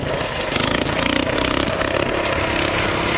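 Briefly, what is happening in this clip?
A mini bike's 212cc single-cylinder engine with an aftermarket header pipe, running steadily as the bike is ridden.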